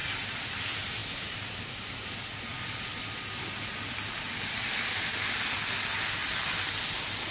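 Steady hissing from the stove area while fried cod is lifted out of a frying pan of hot oil, swelling a little about four and a half seconds in, over a faint low hum.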